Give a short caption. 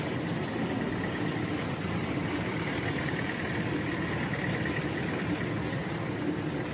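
Steady engine noise of a motor tricycle, heard from inside the tricycle.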